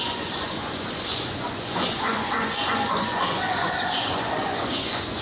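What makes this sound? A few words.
rooster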